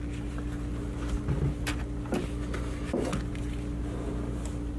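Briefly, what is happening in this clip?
Light clicks and taps from hand work on a small basswood carving being detailed with a woodburning pen.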